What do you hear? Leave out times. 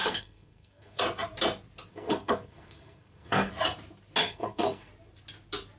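Steel spanners clinking against the bolts and steel frame of an electric t-shirt heat press as it is unbolted: irregular sharp metallic clicks and taps, singly or in quick clusters.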